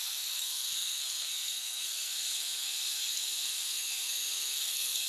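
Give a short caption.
Angle grinder fitted with two cutting blades side by side, cutting a groove into a plastered brick wall: a loud, high-pitched grinding whine whose motor note sags and recovers as the blades bite.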